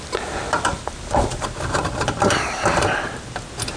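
Phillips screwdriver backing small screws out of the metal subchassis of a Kenwood TS-440S transceiver: faint, irregular clicks and light scrapes, with a slightly louder knock about one and a half seconds in.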